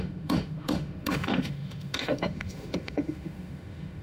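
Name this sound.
hammering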